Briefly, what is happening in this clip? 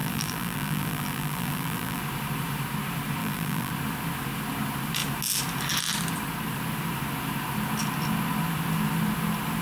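Hard plastic fishing lures handled by hand: a few short, sharp clicks and rattles as lure bodies and treble hooks knock against each other, spread out with long gaps, over a faint steady low hum.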